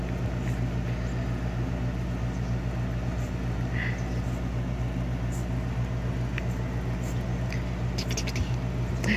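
A Brussels Griffon puppy scuffling on soft bedding as a hand plays with it, with faint rustling and scratching over a steady low hum. Two short high squeaks come about three and a half seconds in and near the end.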